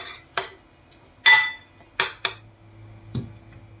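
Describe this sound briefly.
Metal spoon clinking against a ceramic bowl while stirring flour into melted fat to make a paste: about eight short, ringing clinks in small groups.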